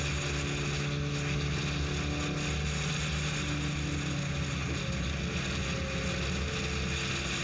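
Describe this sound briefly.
Four-cylinder F4 race car engine running hard at steady high revs, heard from a camera mounted on the car with wind and road noise.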